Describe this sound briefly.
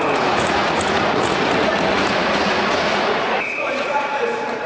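Ball hockey game sounds: indistinct players' voices, with sticks and the ball knocking on the floor and boards.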